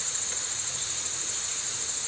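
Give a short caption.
Steady chorus of insects, a continuous high-pitched trill that holds without a break.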